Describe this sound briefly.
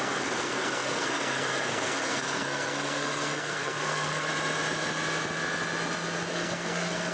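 Suzuki GSX650F's inline-four engine running steadily at cruising speed. Its pitch rises and eases slowly with the throttle, under a steady rush of wind noise.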